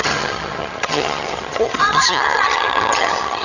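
A volleyball is slapped by hand on a sitting volleyball serve, followed by two more sharp hits or bounces about a second apart. Players' voices call out in between.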